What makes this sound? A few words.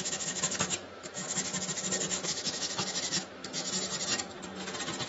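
scratching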